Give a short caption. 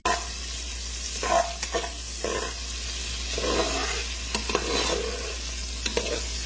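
Sliced onions sizzling in hot oil in a pan, with a spatula stirring and scraping through them now and then. A steady low hum runs underneath.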